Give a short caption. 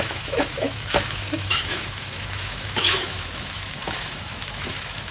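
Fried rice sizzling in a wok while a spatula stirs and turns it, scraping and knocking against the pan many times.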